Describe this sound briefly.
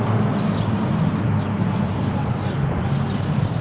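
Outdoor ambience: a steady low rumble like distant traffic.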